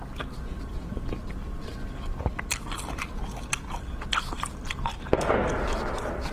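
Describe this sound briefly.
Chewing and biting on a hard frozen treat.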